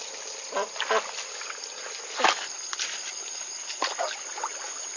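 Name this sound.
duck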